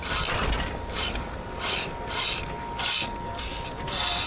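Fishing line paying out from a free-spooled reel under the angler's thumb, sending a descended gag grouper back down: a run of short rasping strokes, about two a second.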